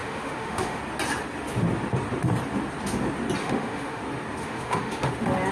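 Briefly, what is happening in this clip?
Metal spoon and fork clinking and scraping against a bowl and plate while eating rice and fried chicken: a series of sharp, separate clinks.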